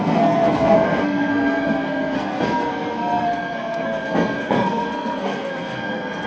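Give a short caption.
Local passenger train braking to a stop, heard from inside the carriage.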